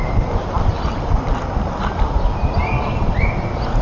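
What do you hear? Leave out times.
Low rumble of handling and wind on a body-worn microphone, with irregular small knocks and clicks as a fishing rod and reel are worked.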